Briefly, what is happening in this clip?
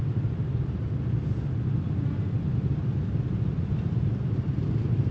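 Motorbike and car engines idling in stopped city traffic, a steady low hum of street noise.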